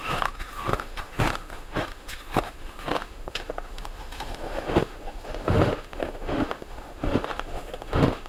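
Coloured crushed ice being bitten and chewed close to the mouth, in loud, irregular crunches about every half second.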